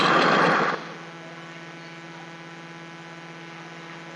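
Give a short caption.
Steady electrical mains hum.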